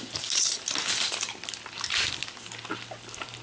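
Paper burrito wrapper crinkling and soft chewing as a person bites into and eats a burrito, with a sharp crackle about half a second in, over a faint steady low hum.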